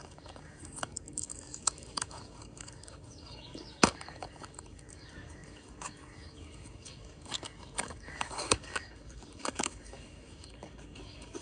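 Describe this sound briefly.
Small paperboard medicine box handled and opened by hand: scattered sharp clicks, crinkles and snaps of the cardboard flaps.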